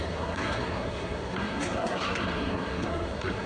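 Tennis balls being struck by rackets and bouncing on an indoor court: about half a dozen short sharp pops spread irregularly, the loudest about two seconds in, over a steady low hum.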